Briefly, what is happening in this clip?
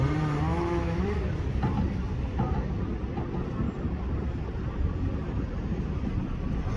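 Street traffic: motor vehicle engines passing close by, their pitch rising and falling as they speed up and slow down.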